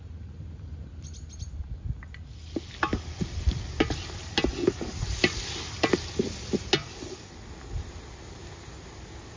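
Chopped onions frying in hot oil in a metal pot over a wood fire, sizzling while a wooden spoon stirs them, knocking and scraping against the pot. The sizzle swells about two and a half seconds in and dies down near the end.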